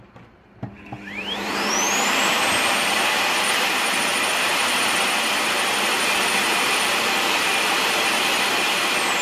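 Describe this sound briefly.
Siemens X6.0 Extreme Power vacuum cleaner motor on a test run during reassembly, its upper housing still off.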